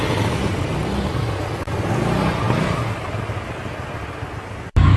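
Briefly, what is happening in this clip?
A motor vehicle's engine running with road noise.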